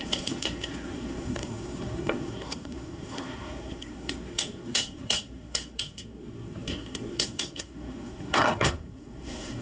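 Metal parts and tools clicking and clinking against a cast aluminium moped engine side cover as it is handled and worked on: a series of sharp separate clicks, bunched in the middle, with one louder knock late on.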